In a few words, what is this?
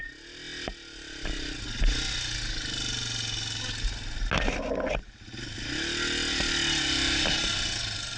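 motorcycle engine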